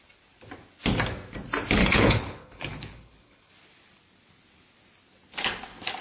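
Closet door being moved: a run of knocks and rattles starting about half a second in and lasting a couple of seconds, then a shorter double knock near the end.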